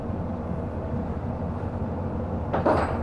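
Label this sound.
scooter parts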